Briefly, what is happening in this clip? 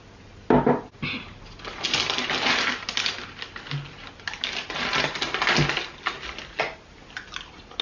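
Plantain chips being bitten and chewed by hand, close-miked.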